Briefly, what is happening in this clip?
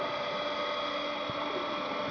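Underwater ambience picked up by a camera in its housing: a steady mechanical hum of several held tones.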